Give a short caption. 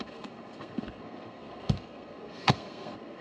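A boat's deck hatch being shut: the smoked acrylic lid knocks down into its frame and the plastic latch handles click as they are turned. A handful of separate sharp clicks and knocks.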